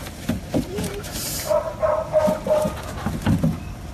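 A dog whining: a short rising whine about a second in, then a longer broken whine of several high notes. A couple of knocks follow near the end.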